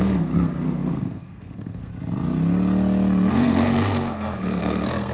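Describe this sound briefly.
Side-by-side UTV engine revving, its pitch wavering up and down.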